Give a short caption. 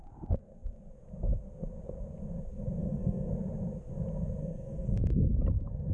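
Muffled underwater gurgling and sloshing of water with bubbles, heard through a waterproof camera housing as it moves through the water, in uneven rushes.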